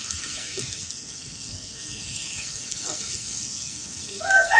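Momos sizzling as they deep-fry in hot oil in an iron kadai, a steady hiss that grows a little toward the end. Near the end a rooster starts crowing, the loudest sound.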